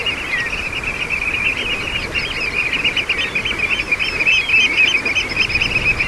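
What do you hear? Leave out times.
A large flock of coastal waterbirds, geese among them, calling all at once in a dense, unbroken chatter, with louder single falling calls standing out over it now and then.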